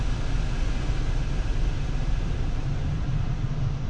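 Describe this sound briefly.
Car climate-control blower fan running at high speed, a steady rush of air from the dashboard vents heard inside the cabin, over a low steady hum.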